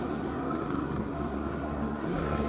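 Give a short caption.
The freshly rebuilt 29cc two-stroke engine of an HPI Baja 5T RC truck, fitted with a tuned pipe, idling just after starting, run to heat-cycle the new piston, ring and cylinder.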